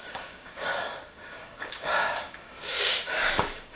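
Heavy breathing after a dumbbell set: three or four breathy exhalations about a second apart. A few faint clicks come from the adjustable dumbbells as their weight is reset.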